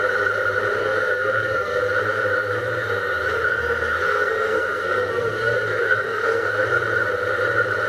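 Drone's electric motors and propellers whining steadily in flight, heard close up through the drone's own on-board camera.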